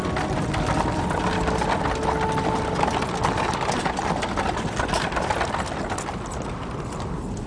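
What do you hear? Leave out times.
Horse hooves clip-clopping at a steady walk as a horse draws a chariot.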